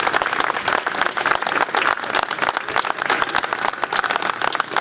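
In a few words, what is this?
crowd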